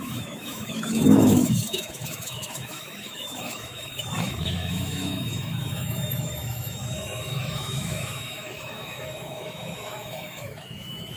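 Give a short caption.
Small handheld electric mixer running steadily with a high whine, its twin beaters churning through a large basin of thin martabak manis batter.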